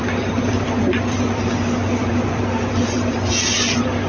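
Mostly quiet room tone, then near the end a brief soft rustling hiss as a seasoning packet is tipped up and its spice mix poured into a stainless steel pot.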